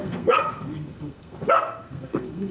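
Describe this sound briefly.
A dog barking over and over in short, loud barks, often two or three in quick succession.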